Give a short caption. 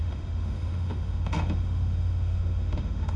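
Irregular sharp clicks and taps of a hand tool working the plastic clips and fasteners of a car's fender liner.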